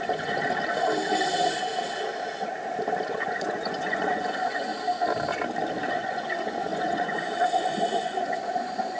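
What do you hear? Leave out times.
Scuba diver breathing through a regulator underwater, heard through a camera housing.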